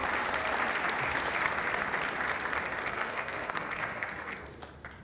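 Audience applauding, steady for about four seconds, then dying away about four and a half seconds in.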